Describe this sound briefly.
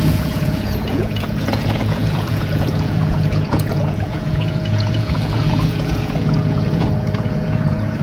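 Donut boat's motor running steadily: a low hum, with a faint higher whine that comes and goes over it.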